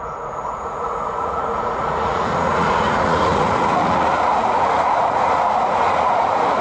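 InterPanter electric multiple unit passing close by: a rush of wheels on rails that swells over the first three seconds and stays loud as the carriages go by.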